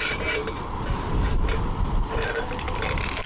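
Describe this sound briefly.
Wind buffeting the microphone, with clicks and knocks from a small gas canister stove and frying pan being handled as a steak is laid in the pan and seasoned.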